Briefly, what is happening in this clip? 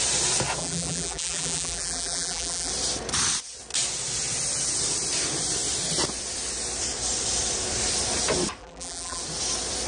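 Plasma cutter cutting steel: a steady, loud hiss of the arc and air jet that stops for a moment several times before carrying on.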